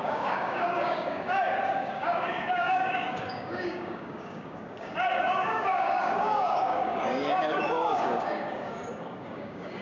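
Basketball game in a gymnasium: indistinct voices of players and spectators calling out, with a basketball bouncing on the hardwood floor, echoing in the hall. The voices get louder about halfway through.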